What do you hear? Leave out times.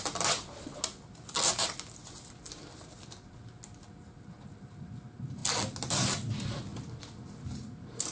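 Protective film liner being peeled off the double-sided tape beneath a plastic rear window louver: four short rustling pulls.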